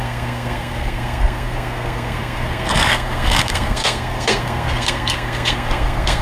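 Steady low rumble, then from about three seconds in a run of short sharp snaps, two or three a second: airsoft gunfire at an outdoor field.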